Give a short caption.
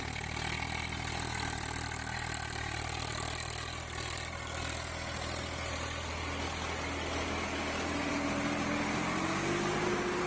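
Swaraj 855 tractor's diesel engine working under load as it hauls a loaded trolley out of soft ground.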